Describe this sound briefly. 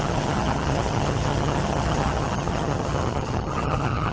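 Steady road and engine noise of a car driving at speed, heard from inside the cabin: a loud low rumble of tyres and engine.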